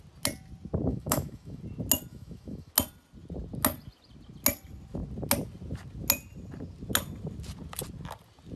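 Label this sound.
hammer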